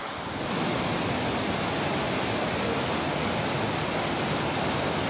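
Floodwater of a flash flood rushing along a street in a steady, loud torrent. About half a second in it grows a little louder and brighter.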